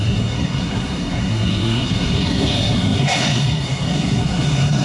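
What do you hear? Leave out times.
Road traffic heard from inside a moving car: a steady low rumble of engine and tyre noise, with scattered vehicle horn toots.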